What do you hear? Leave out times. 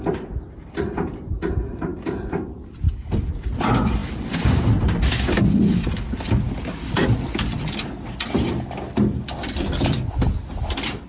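Handling noises from an old Ford pickup's cab and doors: scattered clicks, knocks and rustles as someone moves about and gets out.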